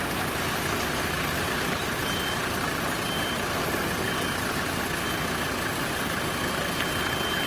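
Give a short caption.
Steady vehicle engine noise.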